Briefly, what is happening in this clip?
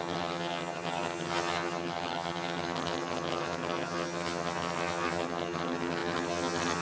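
Dirt track race cars running on the oval, heard as a loud, steady rush of engine and track noise that swells briefly a few times.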